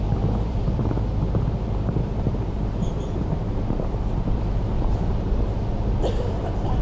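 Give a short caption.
Outdoor arena ambience: a steady low hum under a murmur of distant voices.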